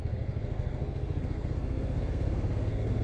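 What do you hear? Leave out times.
Royal Enfield Meteor 350's single-cylinder engine running steadily on the move.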